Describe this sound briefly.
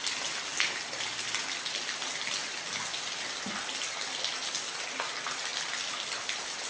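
Gentle rain falling steadily: an even hiss with scattered louder drop hits.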